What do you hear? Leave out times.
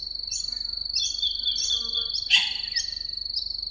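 Birds and insects calling: a steady high-pitched insect drone under rapid, repeated chirping calls.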